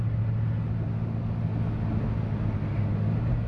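Steady low drone of a car heard from inside the cabin, with the hiss of its tyres running through standing water on a flooded road.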